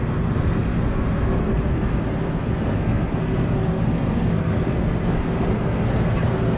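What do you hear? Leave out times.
Diesel tractor engines running steadily as light-decorated tractors drive past one after another.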